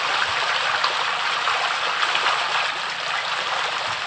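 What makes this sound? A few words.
fish splashing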